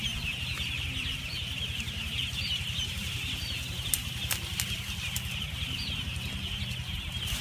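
A large flock of ducklings calling all at once: a dense, continuous chatter of high peeps, over a steady low hum, with a few sharp clicks about four seconds in.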